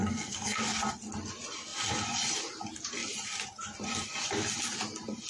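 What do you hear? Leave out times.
Hands mixing raw potato chunks and chopped vegetables in a large earthenware tagine: irregular knocks, clacks and rustling as the pieces tumble against each other and the dish's glazed sides.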